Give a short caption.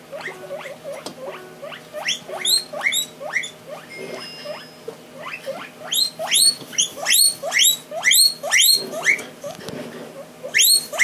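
Guinea pig wheeking.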